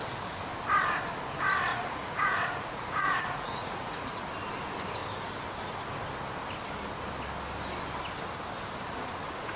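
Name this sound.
bird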